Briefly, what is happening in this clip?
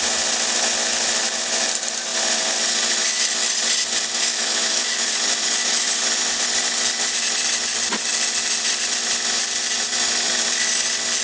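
A 2x48 belt grinder running steadily while a thin wooden wand is pressed against the moving abrasive belt and sanded to shape.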